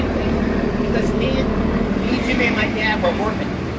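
A man's voice talking over a steady low engine rumble.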